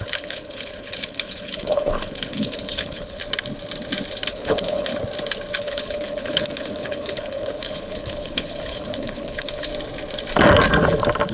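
Underwater ambience full of small crackling clicks over a faint steady hum; near the end a rubber-band speargun is fired, a sudden loud bang followed by a burst of louder noise.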